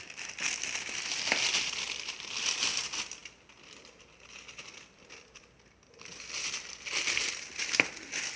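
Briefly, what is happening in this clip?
Rustling and crinkling in two long stretches.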